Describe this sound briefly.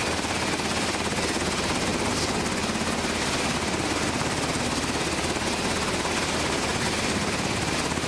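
Black Hawk helicopter running steadily on the deck just after landing.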